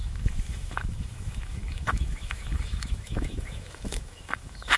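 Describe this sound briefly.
Wind buffeting a phone's microphone in a steady low rumble, with irregular short clicks and scuffs from footsteps and the phone being handled while walking.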